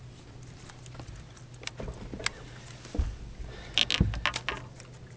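Small clicks and metallic rattles of hooks and lure as a just-landed bass is unhooked by hand, with two dull thumps about two and a half and three and a half seconds in, over a low steady hum.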